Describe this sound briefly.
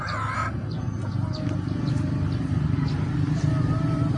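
Gamefowl roosters crowing.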